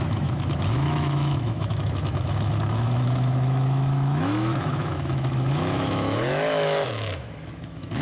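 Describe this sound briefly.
Mega mud truck's big engine revving hard as it churns through a mud pit, its pitch climbing and falling over and over as the throttle is worked.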